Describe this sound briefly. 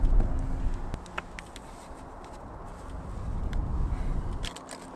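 Wind buffeting the microphone in gusts, with scattered clicks and knocks from handling the wooden hive boxes and lids.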